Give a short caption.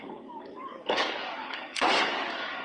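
Aerial fireworks shells bursting: four sharp booms, each trailing off in a long fading echo.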